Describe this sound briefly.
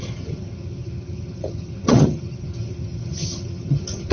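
Plywood box being handled and set down on a table saw top: four sharp wooden knocks.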